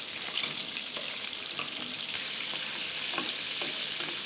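Langostinos and prawns frying in olive oil in a paella pan, giving a steady, even sizzle, with faint scrapes and ticks of a slotted spoon stirring them.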